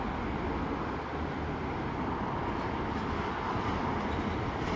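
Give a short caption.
Approaching train running along the track, a steady rumble that grows slightly louder.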